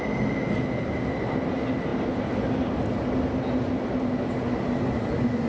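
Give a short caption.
Koleje Mazowieckie electric multiple unit running into an underground station platform.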